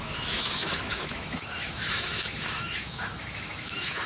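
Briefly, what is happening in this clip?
Wet chewing and lip-smacking as a person gnaws meat off a piece of sauce-braised duck on the bone, with irregular smacks and small clicks and the meat tearing between the fingers.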